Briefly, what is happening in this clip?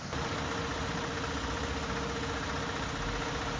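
Street traffic: vehicle engines running and idling with a steady hum. The mix changes abruptly a few times.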